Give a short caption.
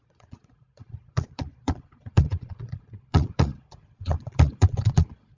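Typing on a computer keyboard: bursts of quick key clicks separated by short pauses.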